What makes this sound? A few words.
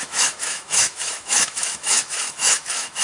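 bow saw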